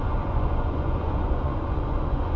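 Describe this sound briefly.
A car driving at highway speed: a steady rumble of tyre, road and engine noise.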